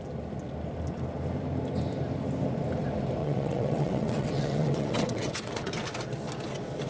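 Aluminium foil crinkling in a dense run of sharp crackles, starting a little past halfway, as it is pressed down around a temperature probe wire on a foil-covered pan. Underneath is a steady rushing noise that slowly grows louder.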